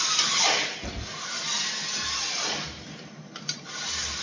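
Cordless drill-driver running screws into a plastic housing. The motor whirs in short runs, its pitch dropping at the end of each as the screw seats, with a few light clicks about three and a half seconds in.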